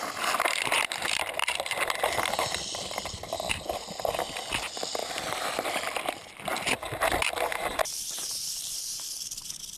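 Prairie rattlesnake buzzing its tail rattle as a warning, close and loud at first with dry grass scraping and knocking against the camera, then fainter and steady from about seven and a half seconds in.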